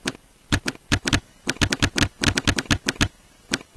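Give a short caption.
Computer keyboard typing.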